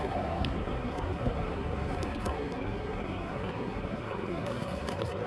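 Steady low rumble of a police cruiser heard from inside the cabin as it rolls slowly into a garage bay, with a steady high tone that stops about half a second in and a sharp click near the end.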